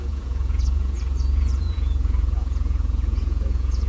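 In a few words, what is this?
rumble and birds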